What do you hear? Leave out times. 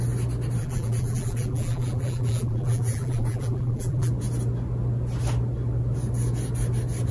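A paper tissue rubbing soft pastel on drawing paper, blending and wiping it in short irregular scratchy strokes, over a steady low hum.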